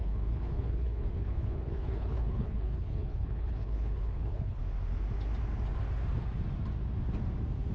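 Car driving at street speed: steady tyre, road and engine rumble, with wind rumbling on the microphone.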